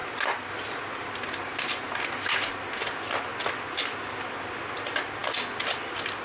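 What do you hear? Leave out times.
A tarot deck being shuffled by hand.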